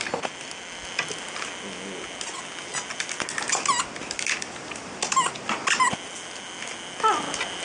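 Young puppies giving short, squeaky yips and whines while playing, scattered mostly through the second half.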